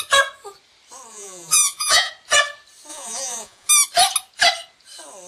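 A plush squeaky toy squeezed in quick groups of two or three squeaks, three times, and after each group a puggle answers with a short, quieter howl that wavers and falls in pitch: the dog 'singing' along to the squeaker.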